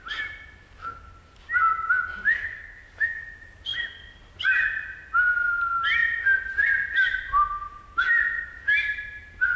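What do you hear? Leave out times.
Several performers whistling a dense stream of short, overlapping high notes that jump and slide in pitch, many starting with a sharp click.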